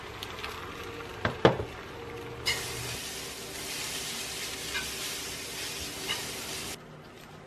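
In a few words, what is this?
frying food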